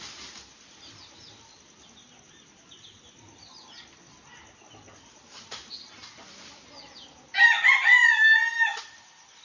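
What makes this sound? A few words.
rooster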